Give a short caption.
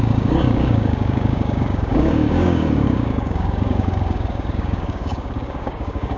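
Honda CRF230F's single-cylinder four-stroke engine running as the bike is ridden, its revs rising and falling with the throttle over rough ground.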